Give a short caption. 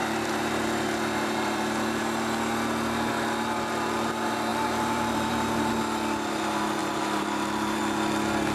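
ATV engine running at a steady cruising speed while the machine is ridden along a gravel dirt road.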